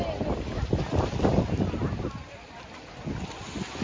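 Wind buffeting the microphone over indistinct voices of people around, easing into a lull a little past the middle.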